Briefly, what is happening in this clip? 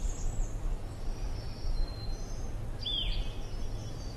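Birdsong from several birds: many short, high chirps and quick downslurred notes repeating throughout.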